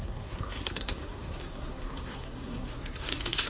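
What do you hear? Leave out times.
Kitchen handling sounds as vegetables go into a steel pot of broth: napa cabbage pieces broken and dropped in, and greens and a plastic bag handled. There are a few short crackles and sharp knocks over a steady low hum.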